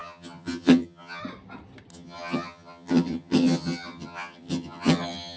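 Sharp clicks and knocks as a TV's power supply circuit board is handled and pressed into the plastic back housing, with a chicken clucking now and then in the background.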